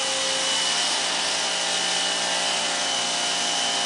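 Giraffe Tools Grandfalls G20 electric pressure washer running with a 3.0 nozzle tip: a steady hiss of the water jet spraying a car panel, with the machine's steady motor hum and whine underneath.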